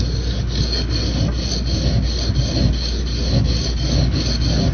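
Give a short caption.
Steel knife blade drawn back and forth over an 800-grit Venev bonded diamond stone by hand, a steady run of quick light scraping strokes.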